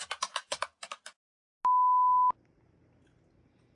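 Rapid keyboard-typing clicks, about eight a second, stopping a little over a second in. About two seconds in comes a loud steady beep of a single mid pitch, lasting about two-thirds of a second and cut off sharply.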